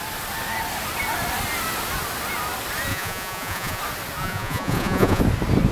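Gulls calling, many short, wavering calls overlapping one another. About five seconds in, a louder low rumble comes in underneath.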